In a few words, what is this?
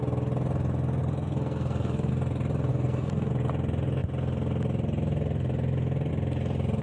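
boat engine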